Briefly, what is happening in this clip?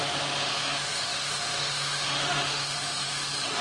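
Motor and propeller of a radio-controlled T-28 model airplane in flight.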